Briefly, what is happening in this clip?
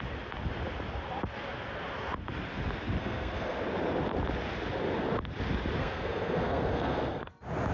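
Waterfall rushing: a steady noise of falling water.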